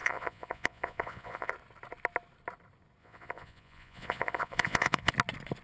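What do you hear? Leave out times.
Mountain bike ridden along a dirt singletrack.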